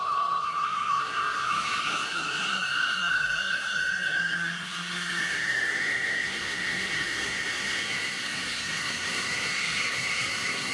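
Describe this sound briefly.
De Havilland Venom's Ghost turbojet running on the ground, a steady whine over a roar.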